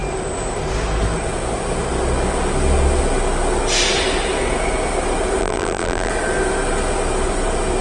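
Steady workshop background noise: a low rumble with a thin, constant high whine, and a short hiss about three and a half seconds in.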